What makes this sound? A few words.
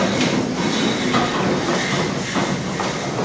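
pipe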